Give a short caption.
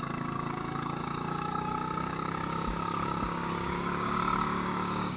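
Go-kart engine running on track, its pitch rising and falling with speed, with a few low knocks and thumps along the way.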